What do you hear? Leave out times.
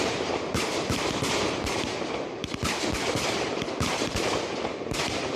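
Fireworks display, aerial shells bursting with sharp bangs.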